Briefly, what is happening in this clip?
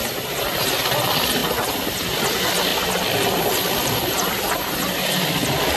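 Mi-17 transport helicopter hovering low: a loud, steady rotor and turbine noise that does not let up.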